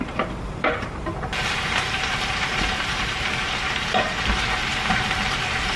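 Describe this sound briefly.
Sliced onions frying in oil in a non-stick pan on a gas burner and being stirred with a wooden spatula.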